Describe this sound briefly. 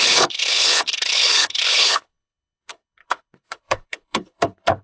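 Small magnetic balls clicking and snapping together as strands of them are pressed onto a built-up wall, in irregular sharp clicks.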